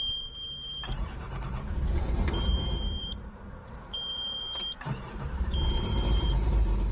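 2001 Komatsu excavator's diesel engine cranking over and starting, running steadily through the second half. The cab warning buzzer sounds throughout in short high beeps, about one every second and a half.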